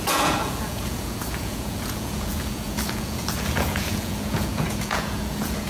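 A sharp knock shortly after the start, then a few faint taps, over a steady low hum.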